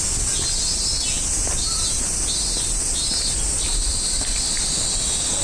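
Insects chirring: a continuous high-pitched trill with shorter pulsing calls repeating over it, and a low rumble underneath.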